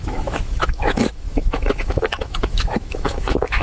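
Close-miked eating sounds of soft cream cake: a rapid, irregular run of short wet chewing and lip-smacking clicks, with the metal spoon scraping through the cake.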